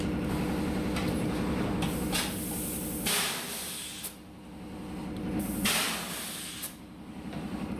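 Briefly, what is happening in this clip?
Semi-automatic PET bottle blow-moulding machine cycling.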